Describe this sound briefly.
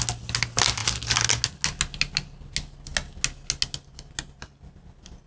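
Clear plastic piping bag crinkling and rustling as it is handled and twisted, in irregular bursts.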